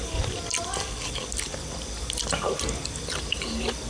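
A person chewing food close to the microphone, with scattered short mouth clicks and smacks.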